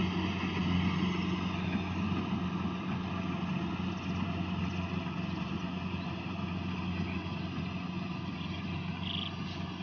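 Farm diesel engine running steadily at constant speed, a continuous low drone that does not rise or fall.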